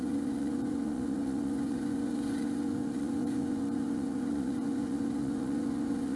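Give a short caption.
Steady low hum made of a few fixed pitches: background room tone with no distinct events.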